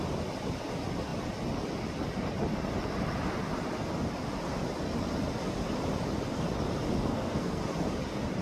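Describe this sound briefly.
Heavy surf breaking and churning over rocks close offshore, a continuous roar of rough sea. The swell is stirred up by a passing typhoon.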